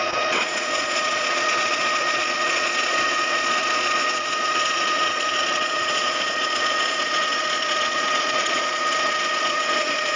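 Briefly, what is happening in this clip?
Stick-welding arc from a 1/8-inch E6013 electrode at about 85 amps, hissing steadily as a drag bead is run, over a steady high whine.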